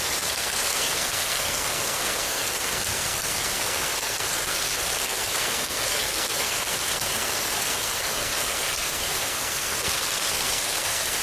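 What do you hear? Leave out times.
Steady rain: an even, high hiss of falling rain with scattered sharper drop ticks.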